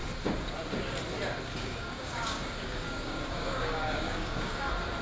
汐止區, New Taipei City - Traditional markets
Xizhi District, New Taipei City, Taiwan